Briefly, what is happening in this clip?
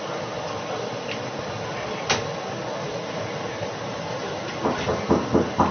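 Knife knocking on a cutting board as sausage is cut up.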